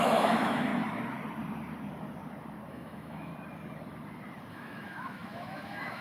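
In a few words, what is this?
roller coaster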